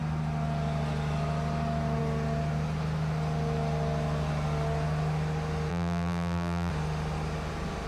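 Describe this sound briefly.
Case IH 2388 combine's diesel engine running steadily with a deep hum.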